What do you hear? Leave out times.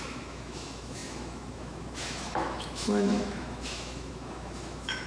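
Tequila poured from a glass bottle into a copper jigger: faint trickling in short spurts.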